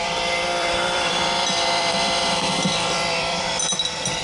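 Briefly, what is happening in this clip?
12-volt, 5 rpm DC gearmotor running steadily with a whine, turning a one-inch auger bit that pushes dry dog kibble through a plywood feeder, with scattered sharp clicks of kibble catching and dropping.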